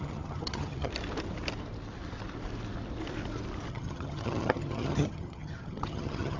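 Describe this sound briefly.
Mountain bike riding a dirt-jump line: steady rumble of the tyres on packed dirt, with the chain and bike rattling and clicking throughout.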